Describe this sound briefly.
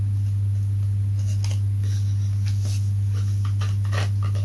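A steady low hum, under scattered light clicks and taps from small model-aeroplane parts and a glue tube being handled on a workbench.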